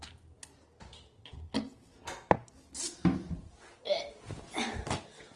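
A person chewing a jelly bean close to the microphone: irregular wet mouth clicks and smacks, with a few short wordless vocal sounds in between.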